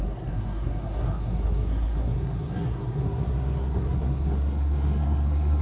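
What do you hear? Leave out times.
Small propeller aircraft's engine running, heard inside the passenger cabin as a loud, steady low drone.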